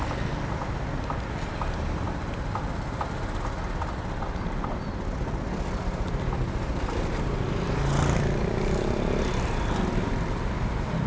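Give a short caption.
Motor scooter being ridden along a town street: its engine running steadily under a continuous rumble of road and traffic noise.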